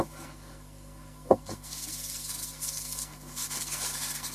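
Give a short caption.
Workbench handling noise: scattered light knocks and clicks as hammer parts and tools are picked up and set down on a rubber work mat.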